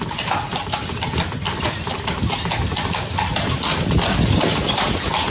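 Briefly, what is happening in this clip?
A carriage horse's hooves clip-clopping on cobblestones, with the carriage's wheels rumbling over the stones.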